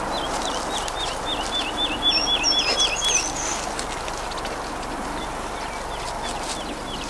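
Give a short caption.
Two songbirds singing in turn.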